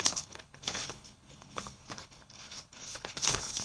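A sheet of paper rustling and crackling in the hands while it is folded and creased into a paper airplane, with irregular sharp rustles, the loudest just after the start and again near the end.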